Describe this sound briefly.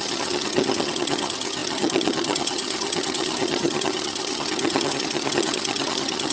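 Sewing machine stitching free-motion embroidery on a hooped towel.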